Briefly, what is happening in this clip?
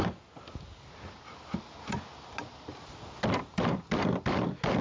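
Pine finger-jointed boards of a medium Langstroth hive box being knocked together at their box joints.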